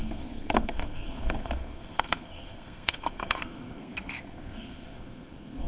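Steady high-pitched insect chorus, with scattered sharp clicks and a few dull bumps from the camera rig being handled and turned.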